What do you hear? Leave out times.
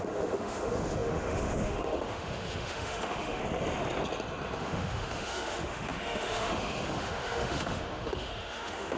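Skateboard wheels rolling over concrete, a steady rumble that swells and fades, with a few sharp clacks of the board.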